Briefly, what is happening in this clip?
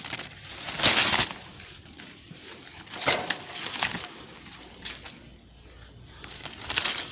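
Grapevine leaves and canes rustling and crinkling as they are handled, in several spells, with sharp clicks of hand pruning shears scattered between them.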